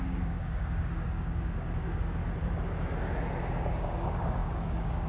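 Pickup truck engine running steadily while the truck tows a boat trailer at low speed, a low hum with road and wind noise; it cuts off suddenly near the end.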